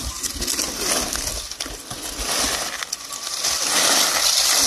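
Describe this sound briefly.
Rustling, crinkling noise with a few sharp clicks.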